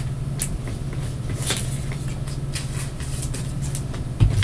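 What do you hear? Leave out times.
Scattered, irregular light clicks and small handling sounds over a steady low hum.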